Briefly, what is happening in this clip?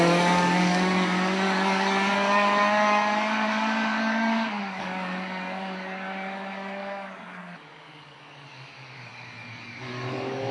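Two rally cars driving past at speed on a gravel stage, one after the other.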